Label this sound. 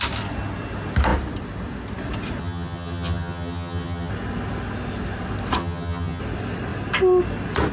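cordless drill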